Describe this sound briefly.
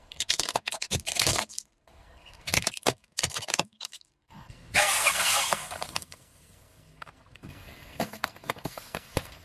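A car tyre rolling over and crushing a series of objects: balloons in shaving foam, bags of crisps and brittle pieces. It makes a string of short cracks, pops and crunches one after another with brief pauses between.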